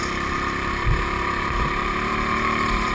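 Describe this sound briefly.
Go-kart engine running on board, its pitch rising and falling again and again as the kart speeds up on the straights and slows for the corners.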